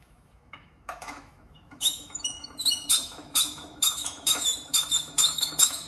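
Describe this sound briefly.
A metal hand tool working a bolt on a transmission bell housing.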